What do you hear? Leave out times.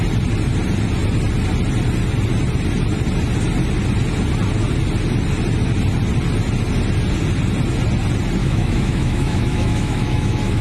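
Loud, steady cabin roar of a jet airliner climbing after takeoff, heard from a window seat over the wing: engine noise and rushing air, mostly a deep rumble.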